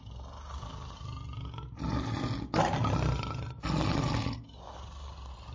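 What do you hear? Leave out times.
Lion roaring.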